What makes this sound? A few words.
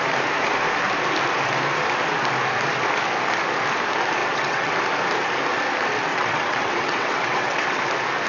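applause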